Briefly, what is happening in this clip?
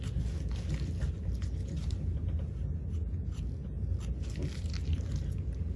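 Scalpel cutting through the soft palate of a dissected dog head: faint scattered clicks and scrapes of the blade in tissue and gloved hands working, over a low steady hum.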